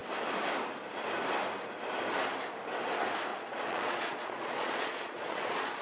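Cars of an intermodal freight train rolling past close by, a steady rumble of wheels on rail that swells and fades in a regular rhythm, a little more than once a second.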